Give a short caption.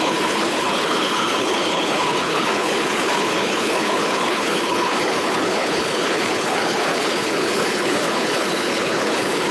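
R188 subway cars entering an underground station: a steady rumble and clatter of wheels on the rails, with a thin, high wheel squeal that comes and goes.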